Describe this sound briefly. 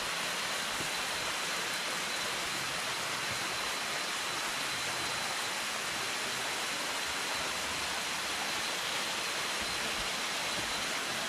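Waterfall: shallow water cascading and splashing down rock slabs close by, a steady, unbroken rush of water.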